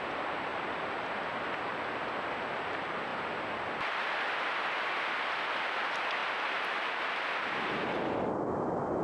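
Steady outdoor background hiss picked up by a trail camera's microphone, with no distinct calls or footsteps. It changes abruptly about three and a half seconds in and again near the end, where one clip cuts to the next.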